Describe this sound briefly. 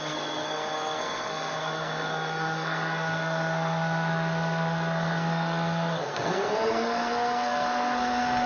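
OmniBlend high-speed blender motor grinding dry unhulled sesame seeds into a meal.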